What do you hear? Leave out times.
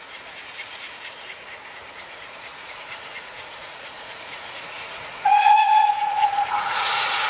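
Steam locomotive approaching, its sound slowly growing louder.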